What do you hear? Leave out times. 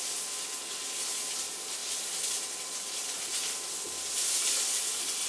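Merguez sausages and diced onion sizzling steadily in a de Buyer iron frying pan.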